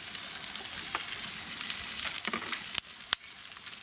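Denver cut beef steaks sizzling on the hot grate of a charcoal kamado grill, a steady hiss with a few sharp pops. This is the high-heat sear over the embers of a reverse sear, done to build a crust after smoking.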